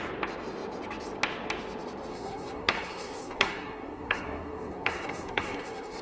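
Chalk writing on a chalkboard: about ten sharp taps at irregular intervals as the chalk strikes the board, with faint scratching strokes between them.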